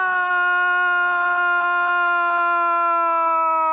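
A male football commentator's long drawn-out goal shout of "vào!" (Vietnamese for "in!"), held loud on one steady pitch and dropping away near the end.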